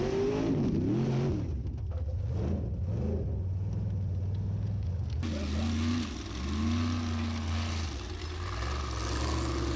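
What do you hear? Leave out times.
Formula Offroad buggy's engine revving hard in repeated bursts.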